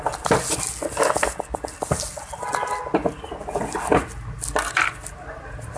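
Fishing gear being handled on a tiled floor: scattered soft knocks and rustles from camouflage rod bags and a plastic box. A few short animal calls sound in the background, once near the middle and again about five seconds in.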